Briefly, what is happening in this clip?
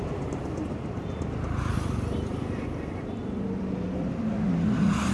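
City road traffic: a steady stream of cars and motorcycles, with several vehicles passing close at intervals.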